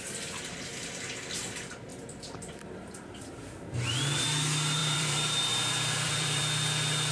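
Water running from a faucet into a sink. About four seconds in, an automatic hand dryer in an M7 railcar restroom starts with a rising whine, blows steadily with a high whine and a low hum for about three and a half seconds, then winds down as the whine falls away.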